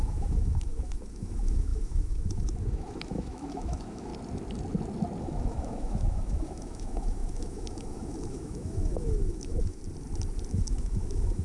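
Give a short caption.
Underwater sound in shallow surf over a reef, picked up by a GoPro.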